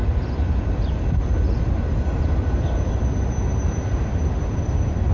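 Distant mixed freight train rolling through a grade crossing: a steady low rumble.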